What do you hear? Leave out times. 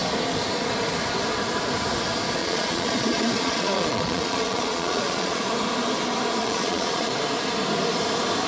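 Steady hiss of steam escaping from a line of GWR Castle-class steam locomotives standing in steam, over the chatter of a crowd of spectators.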